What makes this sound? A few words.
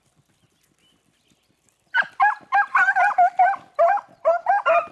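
beagle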